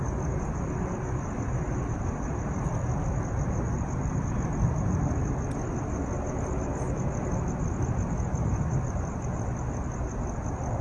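Crickets chirping in a steady, high-pitched trill over a low, even background rumble.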